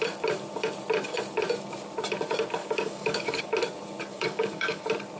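Wooden spatula scraping and knocking against a nonstick frying pan in quick, even strokes, about two or three a second, stirring onions, green chillies and spices as they are sautéed.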